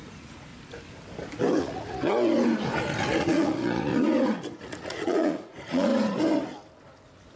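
Siberian tiger calling: a run of about five or six loud calls, each rising and falling in pitch, starting one and a half seconds in and stopping a second before the end.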